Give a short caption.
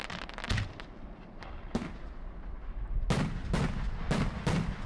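Italian aerial firework shells bursting: a series of sharp booms at irregular intervals, some in quick clusters.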